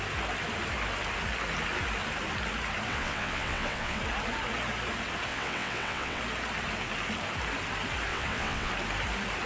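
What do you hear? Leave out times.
Waterfall: water cascading over rock ledges and splashing onto stone, a steady rushing.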